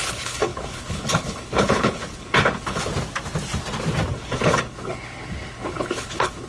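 Handling noise from unpacking: plastic wrapping rustling and a cardboard box being handled, with a few short light taps and knocks, the sharpest about two, four and a half and six seconds in.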